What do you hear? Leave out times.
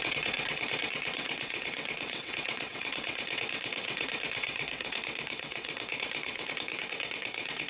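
Small metal Flamelicker (vacuum) model engine running at speed on its spirit-lamp flame: a rapid, even mechanical clicking that runs without a break.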